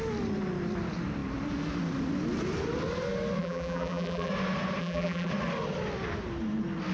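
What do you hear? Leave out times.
Custom-built FPV quadcopter's brushless motors whining.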